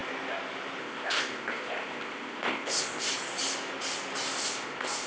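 Karate uniform fabric snapping and swishing as fast strikes and blocks are performed: two sharp snaps a little over a second apart, then a quick run of short swishes.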